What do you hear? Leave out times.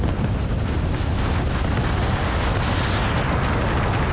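Car driving at a steady speed: a loud, constant low rumble of wind on the microphone mixed with tyre and road noise.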